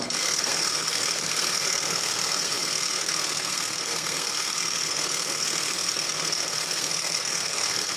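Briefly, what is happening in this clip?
Industrial sewing machine running steadily, its belt driving the bobbin winder as a bobbin fills with thread.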